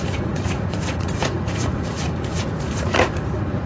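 A deck of tarot cards being shuffled by hand, a steady run of soft card-on-card strokes about three a second. There is one sharper, louder snap about three seconds in.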